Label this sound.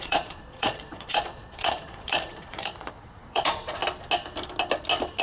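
ratchet wrench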